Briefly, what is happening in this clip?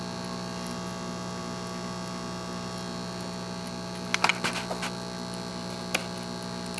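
Steady electrical hum with a few short clicks and taps scattered through it.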